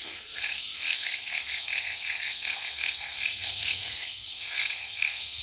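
Frogs calling in a chorus, a quick run of short repeated calls about four a second, over a steady high trill of crickets.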